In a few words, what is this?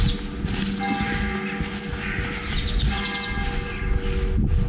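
church bell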